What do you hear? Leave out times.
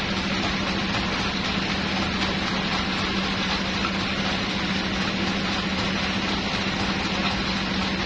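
Band sawmill's motor running steadily with a constant hum, while a large log is shoved into place on the carriage.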